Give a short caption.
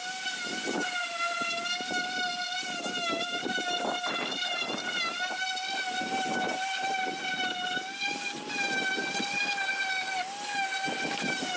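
Electric sander with 220-grit paper running over a wooden wall board: a steady high whine whose pitch wavers slightly, with scratchy sanding strokes.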